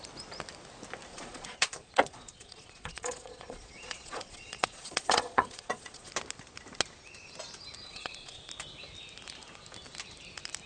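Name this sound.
birds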